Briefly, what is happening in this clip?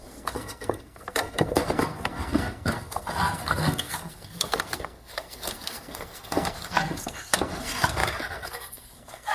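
Hard plastic parts of a Range Rover Sport LED headlight being handled: irregular clicks, knocks and rattles as wire connector clips are released and the plastic LED unit is worked loose from the housing.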